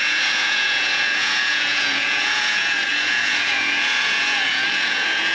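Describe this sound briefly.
Milwaukee M12 Fuel cordless circular saw ripping half-inch plywood along a track guide, its motor giving a steady high whine. The pitch sags a little now and then, because the cut is a heavy load for the small saw.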